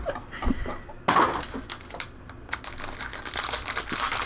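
A few light knocks as a trading-card box is handled, then the foil wrapper of a Topps Chrome card pack crinkling and tearing as it is unwrapped by hand, a dense continuous crinkle from about a second in.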